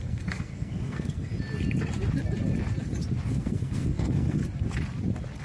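Background voices of people talking outdoors over a continuous low rumble.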